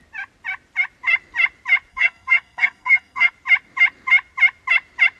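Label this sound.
turkey call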